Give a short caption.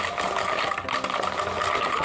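Eggs and sugar being beaten by hand in a plastic mixing bowl: rapid, even clicking and scraping of the utensil against the bowl.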